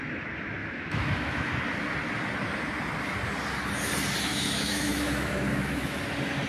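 Steady outdoor noise of rail and road vehicles, with a brighter hissing stretch in the middle. It changes abruptly twice and drops to a much quieter background near the end.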